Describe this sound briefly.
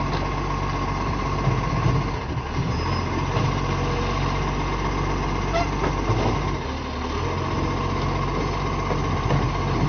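Iveco Acco side-loader garbage truck running with a steady diesel hum and whine while its automated arm grabs and lifts a wheelie bin.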